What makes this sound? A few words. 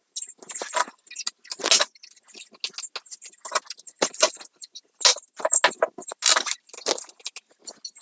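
screwdriver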